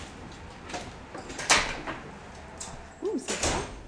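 A door opening and shutting, with a few knocks and clunks. The loudest clunk comes just under two seconds in, and a double clunk follows near the end.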